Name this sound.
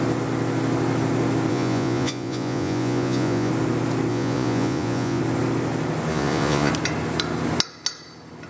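hammer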